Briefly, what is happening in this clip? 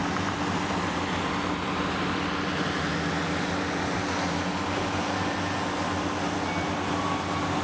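Diesel engines of twin-engine CAT 657 scrapers working under load, a loud, steady heavy drone.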